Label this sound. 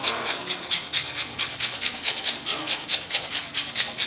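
grater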